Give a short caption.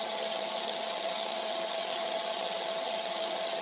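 Film projector running steadily.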